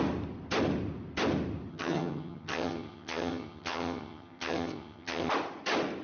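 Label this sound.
gunshot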